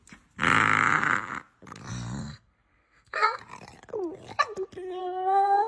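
Pit bull-type dog making Chewbacca-like noises: two rough, growly grunts, then a couple of short yelping glides, and from about five seconds in a long, drawn-out whining moan held at a steady pitch.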